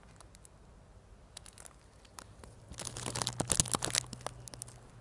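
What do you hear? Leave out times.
Plastic wrapper of an ice cream monaka crinkling and tearing open with scattered crackles.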